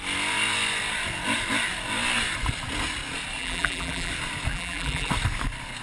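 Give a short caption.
Off-road motorcycle engine running as it rides over rough ground, its level rising and falling, with a few sharp knocks from bumps.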